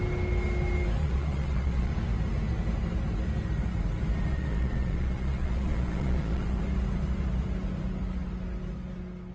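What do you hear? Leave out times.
1978 Porsche 911 SC's air-cooled 3.0-litre flat-six, fitted with 964 cams, headers and a SuperTrapp exhaust, running under load at a steady cruise, heard from inside the cabin with tyre and wind noise.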